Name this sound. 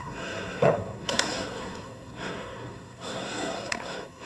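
breathing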